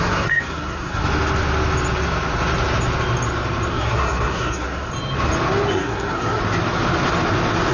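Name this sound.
bus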